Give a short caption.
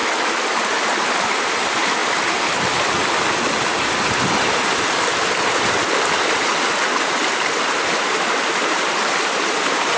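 Fast-flowing river rushing and churning over rocks: a steady, unbroken roar of water.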